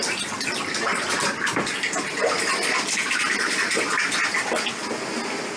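Water splashing: an uneven hiss with many small, irregular splashes.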